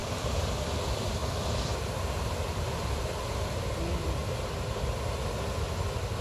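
Heavy diesel truck engines running with a steady low rumble.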